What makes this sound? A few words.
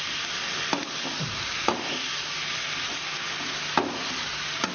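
frying food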